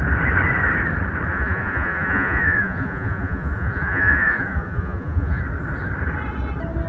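Harsh bird calls: several drawn-out caws that swell and fade over a steady hiss.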